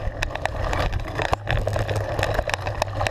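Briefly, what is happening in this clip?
Mountain bike ridden fast down a dirt and gravel trail: a steady rumble of wind and tyres, with frequent knocks and rattles as the bike goes over bumps.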